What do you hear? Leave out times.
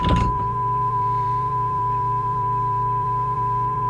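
Steady 1 kHz test tone received by a Moonraker Minor II CB radio and played through its speaker during receiver alignment, over a low steady hum.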